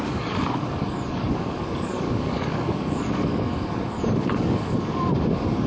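Hard plastic wheels of a toddler's ride-on toy rolling and scraping over asphalt, a steady rough rumble, with wind on the microphone.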